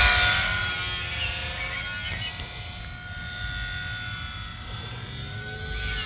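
ParkZone UMX Pole Cat ultra-micro RC plane's electric motor and propeller buzzing with a thin whine, loudest as it passes close at the start and fading as it flies away.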